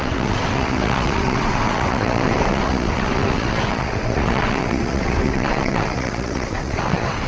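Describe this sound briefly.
Steady wind rush over a body-worn camera microphone during a fast downhill ski run, with skis scraping over packed, tracked snow.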